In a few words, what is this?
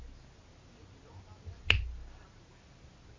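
drill pen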